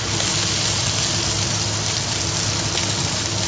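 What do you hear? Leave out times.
Pieces of beef steak sizzling in a nonstick frying pan.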